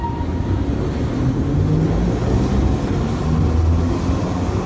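Streetcar running along the rails as it moves away from the stop: a low rumble and hum from its motor and wheels. A steady high tone stops about half a second in.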